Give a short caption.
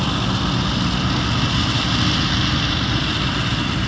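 Distant maize-harvesting machinery, a forage harvester and tractors with trailers, running as a steady drone across the field.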